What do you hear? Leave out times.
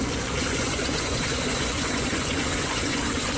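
Steady flowing water, like a running stream.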